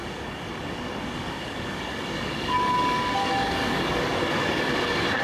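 Class 390 Pendolino electric train arriving along the platform, its rumble and steady whine growing louder as it draws near and runs past. A brief falling two-note tone sounds about three seconds in.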